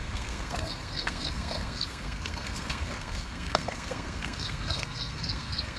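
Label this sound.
cast net, bird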